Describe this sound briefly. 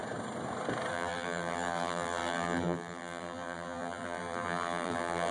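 Helicopter hovering low overhead: steady rotor and engine noise with a faint high whine, dipping briefly in level several times.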